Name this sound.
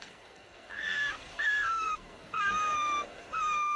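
arctic fox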